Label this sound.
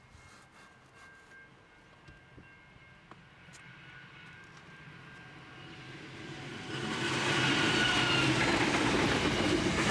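freight train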